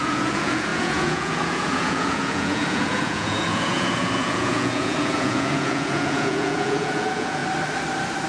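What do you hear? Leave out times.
Alstom NS-16 rubber-tyred metro train pulling out of the station and accelerating away.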